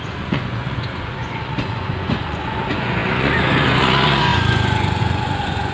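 Automobile carrier rail wagons rolling past, with a steady rumble and a few irregular wheel knocks over rail joints. The noise swells about three and a half to four and a half seconds in.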